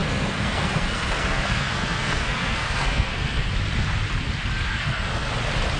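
Wind buffeting the microphone, with small lake waves washing against the bank.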